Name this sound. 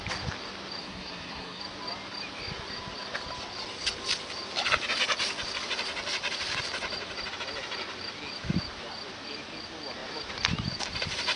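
dog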